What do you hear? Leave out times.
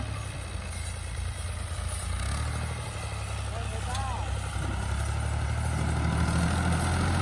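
A farm tractor's diesel engine running steadily under load while driving a rotavator that churns through dry soil.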